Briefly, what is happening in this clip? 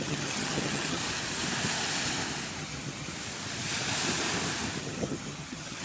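Small sea waves breaking and washing up a sandy beach.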